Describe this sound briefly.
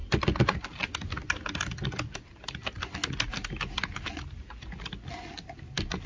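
Irregular, rapid clicking of a computer keyboard being typed on, in quick runs with short pauses.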